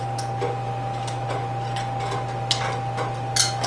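Hand tin snips cutting off a small piece of sheet metal: scattered sharp snipping clicks, with a quicker, louder cluster near the end.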